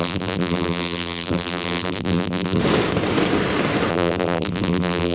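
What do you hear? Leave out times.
Many fireworks going off at once in a continuous barrage: dense, overlapping bangs and crackles without a break.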